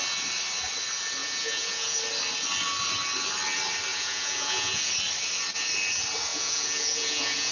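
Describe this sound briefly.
Cordless DeWalt FlexVolt circular saw running steadily as it rips lengthwise through a solid MDF door.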